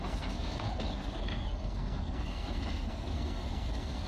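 Garbage truck's diesel engine running at idle, a steady low rumble close by.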